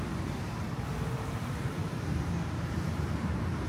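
Steady road traffic noise from cars and other vehicles running along a busy city street, a continuous low rumble with no single sharp event.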